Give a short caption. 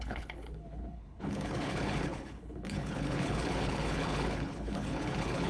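A few sharp metallic clicks.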